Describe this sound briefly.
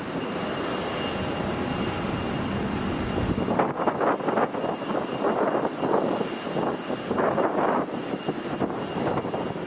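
A Boeing 777 airliner's twin jet engines running on final approach and through touchdown, heard as a continuous jet rumble that is uneven in level.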